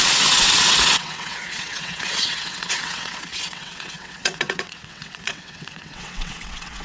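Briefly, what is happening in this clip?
Food sizzling in a kettle hung over a campfire.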